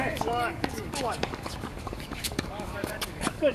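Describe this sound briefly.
Tennis balls struck by rackets and bouncing on a hard court in a practice rally: sharp pops at irregular intervals, a few much louder than the rest.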